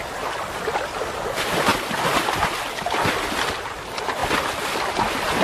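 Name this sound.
bison splashing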